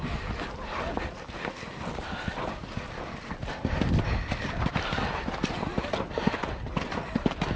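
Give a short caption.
A horse's hooves on the ground as it moves along, with people's voices around.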